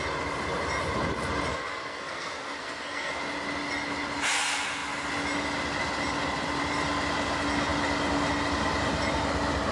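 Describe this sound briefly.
Several CN diesel-electric locomotives heading a freight train pass close by: engines running and steel wheels rolling on the rails, growing louder as the units come alongside.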